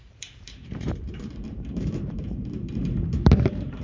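Wire shopping cart being pushed, its wheels rumbling over the floor and the basket rattling, starting about a second in and growing louder. There is one sharp clank about three and a half seconds in.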